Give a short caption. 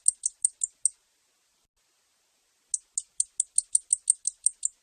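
A nalbejjangi katydid (bush cricket) calling.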